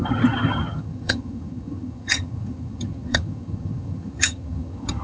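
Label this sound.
folding knife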